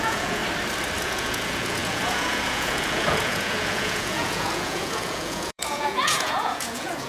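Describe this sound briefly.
Outdoor street ambience: a steady noise bed with indistinct voices.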